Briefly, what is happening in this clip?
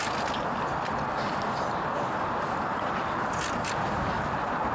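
Steady outdoor background noise, with scattered short, sharp taps and knocks.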